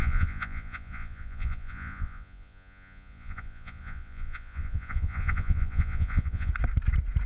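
Mountain bike rolling down a rough forest trail: wind rumbling on the microphone, with frequent knocks and rattles from the bike over bumps and roots. It eases briefly about two and a half seconds in, then picks up again.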